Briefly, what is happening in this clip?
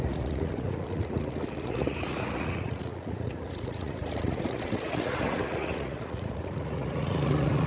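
Steady engine drone and road noise from a moving vehicle, with wind on the microphone.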